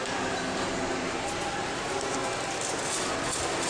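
Shopping-mall background noise: a steady hum with faint distant chatter, and a few light clicks scattered through, most of them in the second half.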